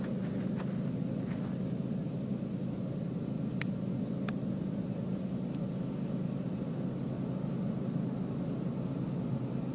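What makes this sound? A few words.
crossing bell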